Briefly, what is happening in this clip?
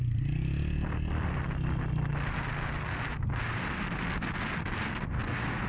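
Motorcycle engine running while riding, with wind rushing over the microphone.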